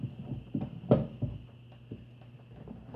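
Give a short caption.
Irregular small knocks, taps and rustles of hands handling a fan stator's plastic terminal block, its wires and a soldering iron.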